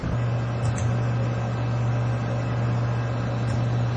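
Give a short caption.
A steady low electrical hum.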